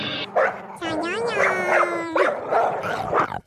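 Dog vocalizing: short barks and one long drawn-out call of more than a second, starting about a second in.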